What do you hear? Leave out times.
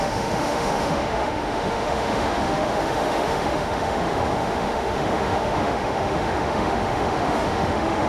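Steady running noise of an ER2T electric multiple unit heard inside its passenger coach: a loud, even rumble of the train under way.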